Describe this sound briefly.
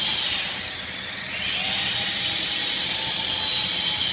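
Small electric RC model airplane with coaxial counter-rotating propellers, its motors and props whining steadily.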